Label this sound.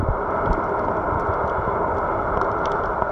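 underwater water noise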